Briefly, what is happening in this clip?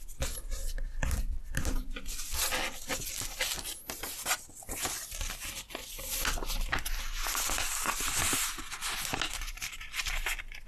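A sheet of paper being folded into a paper airplane: dry crinkling and scraping in irregular spurts as creases are pressed flat and run down with the fingers, with short pauses between folds.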